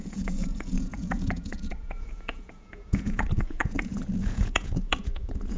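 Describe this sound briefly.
The bristles of a small lash-and-brow brush are stroked and scratched quickly over the metal mesh grille of a Blue condenser microphone, giving a dense run of rapid, scratchy clicks.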